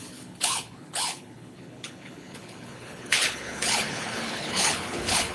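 Cordless impact drill worked in short trigger blips, about seven brief whirring bursts that rise and fall in pitch, on the nut at the end of a vacuum cleaner motor's armature shaft to loosen it.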